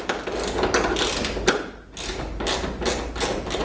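Ratcheting wrenches clicking as the nut is worked off the rear-spar wing-attach bolt, in quick runs of clicks with a short pause about halfway.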